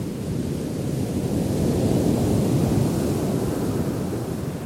Paraporti beach on a very windy July day, creating a high surf crashing onto the beach. Recording made using a DPA4060 pair to a Tascam HDP1.
1 July 2019, 18:00